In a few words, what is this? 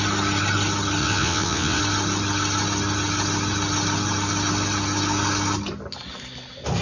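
washing machine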